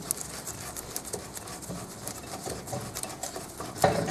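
Light clicks and scrapes of fingers working copper grease into the pad slots of a rear brake caliper carrier, with a louder knock about four seconds in.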